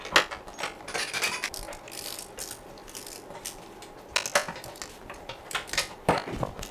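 Hand tools and metal parts clinking as a wrench works the bolts of an aluminium engine case cover: an irregular string of sharp metallic clicks and knocks.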